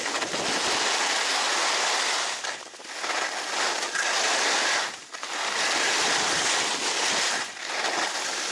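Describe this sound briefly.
Skis scraping and hissing over packed piste snow at speed, mixed with wind rushing over the microphone.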